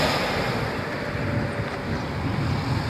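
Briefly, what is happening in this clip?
Steady rushing outdoor noise.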